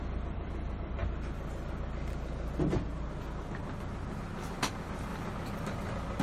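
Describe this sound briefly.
Handling noise and footsteps as the camera is carried out of a camper bus, over a steady low rumble.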